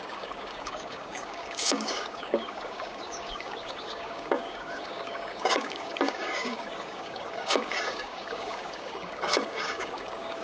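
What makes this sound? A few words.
knife chopping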